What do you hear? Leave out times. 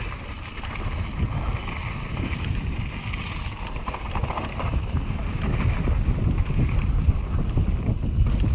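YT Capra enduro mountain bike descending a gravel and dirt trail: wind buffeting the helmet-camera microphone over steady tyre rumble on loose gravel and the rattle and clatter of the bike over rough ground.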